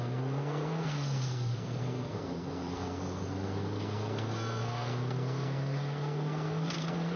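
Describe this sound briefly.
Turbocharged Honda D16 four-cylinder with a Garrett GT2860RS turbo, pulling hard under boost, heard from inside the car's cabin.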